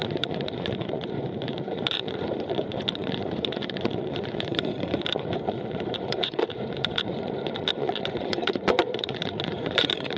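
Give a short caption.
Cyclocross bike ridden over rough ground: a steady rumble of tyres and drivetrain with frequent sharp rattles and clicks from the bike.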